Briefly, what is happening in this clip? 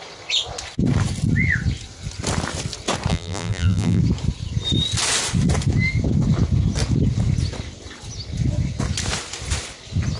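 Cane reed screening and a wire cage being handled.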